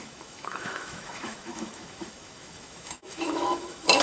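Hands working a plastic hub and thin wires onto a metal tube: faint rustling and rubbing, a short pitched squeak of plastic about three seconds in, then a brief clatter near the end.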